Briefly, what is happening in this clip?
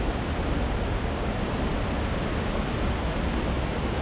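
Steady, unbroken rush of fast-flowing water from a mountain stream or waterfall.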